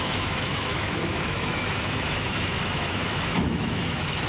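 Steady rumble of a big coach bus engine as the bus creeps up the ferry's loading ramp, under dense steady background noise. There is a heavier low rumble about three and a half seconds in.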